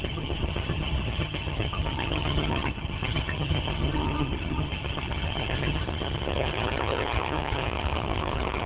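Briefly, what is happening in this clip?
Deccan Queen passenger coach running at speed, wheels clattering over the rail joints with an irregular knocking.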